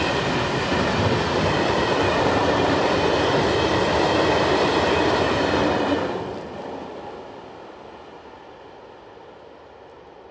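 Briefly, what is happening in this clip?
A diesel-hauled freight train of covered wagons approaching and passing.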